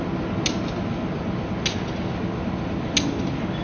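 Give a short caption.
EMD GP38 diesel-electric locomotive idling with a steady low drone from its V16 two-stroke engine.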